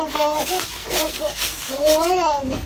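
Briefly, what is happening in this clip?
A young child's voice: several short, high-pitched phrases that rise and fall in pitch.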